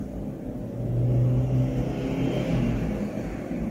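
A low engine hum, like a motor vehicle passing, swells about a second in and fades off toward the end.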